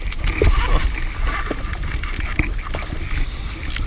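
Wind rumbling on the microphone over choppy water, with scattered light clicks as a spinning reel is wound in against a hooked fish.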